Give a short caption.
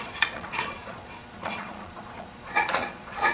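Light metallic clinks, taps and scrapes as small metal parts are handled, with the spark plug being fitted into the burner head of a kerosene torpedo heater.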